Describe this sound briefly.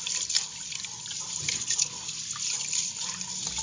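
Rice being washed by hand in a rice cooker's inner pot: fingers swish and scrub the grains through the water in irregular splashes and sloshes.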